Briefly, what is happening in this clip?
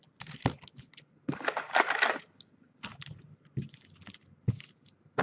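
Plastic and foil packaging of a box of trading cards being torn open and crinkled, in irregular bursts of tearing and crackling with sharp clicks between.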